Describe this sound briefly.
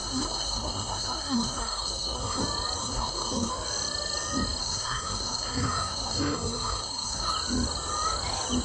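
Crickets chirring steadily in a regular pulsing rhythm.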